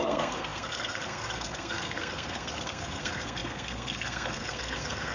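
Water running steadily from a stone fountain's spout into its basin. A brief louder sound comes right at the start.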